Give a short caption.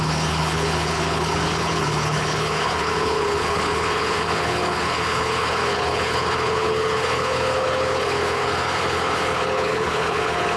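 2004.5 Dodge Ram 2500's 5.9-litre Cummins inline-six turbodiesel running on a chassis dyno.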